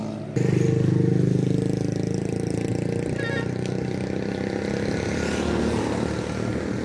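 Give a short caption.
Motor vehicle engine running with a steady drone.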